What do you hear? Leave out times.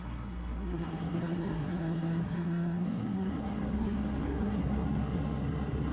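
New Holland compact tractor's diesel engine running steadily under load as it drags a box scraper through dirt.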